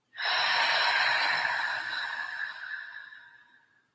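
One long, deep exhale, a breathy sigh of a three-part yogic breath. It starts suddenly and fades out over about three seconds.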